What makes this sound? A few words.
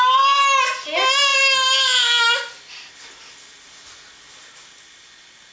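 child voice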